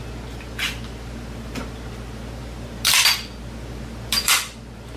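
Metal clicks and clacks of a 1911 single-action semi-automatic pistol's action being worked by hand. A few faint clicks come first, then a loud clack about three seconds in and two sharp clacks about a second later.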